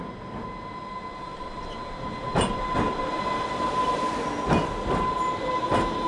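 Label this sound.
train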